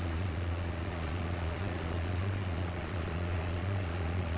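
Boat motor running steadily while underway: a constant low drone under a loud, even rushing hiss of wind and water.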